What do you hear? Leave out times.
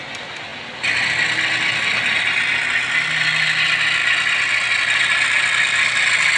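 Model freight train rolling along the layout track, its wheels and running gear giving a steady rolling hiss and rumble.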